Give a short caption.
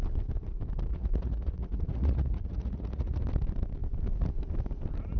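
Heavy wind buffeting the microphone aboard a fishing boat running at speed, over the low drone of its outboard motor.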